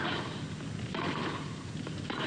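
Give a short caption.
Tennis rally: a serve.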